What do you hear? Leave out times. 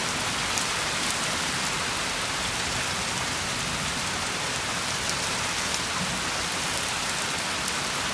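Steady rain falling through a thunderstorm, with scattered sharp ticks of drops striking close by.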